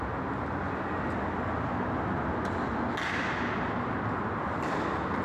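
Tennis racket striking the ball on a covered clay court over a steady background hiss: one loud, sharp hit about three seconds in that echoes briefly, then a fainter hit about a second and a half later.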